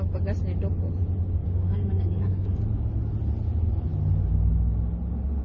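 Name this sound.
car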